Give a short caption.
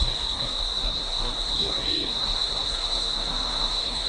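Insect chorus at dusk.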